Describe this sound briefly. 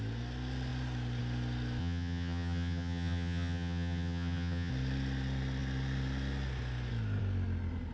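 Quad bike (ATV) engine running under way at steady throttle.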